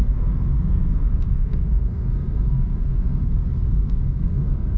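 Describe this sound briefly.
Steady low rumble of a car driving.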